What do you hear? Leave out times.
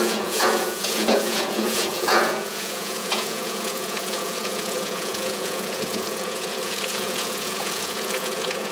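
Fried rice sizzling in a wok.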